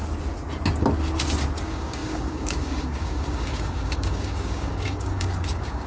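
Chrysanthemum leaves being snapped and stripped off the stems by hand: scattered crisp clicks and crackles, with two sharper snaps about half a second in, over a steady low rumble.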